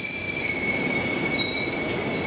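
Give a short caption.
Yellow electric multiple-unit train running into the station, its rumble growing louder as it nears.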